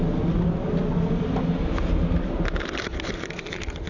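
Paper dollar bills crinkling and rustling as they are pushed into the slot of a metal donation box, starting about two and a half seconds in, over a steady low hum.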